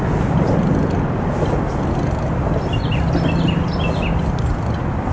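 Steady rush of wind and rolling noise from riding a bicycle along a paved trail, picked up by a chest-mounted action camera. A few short high chirps come about two and a half seconds in.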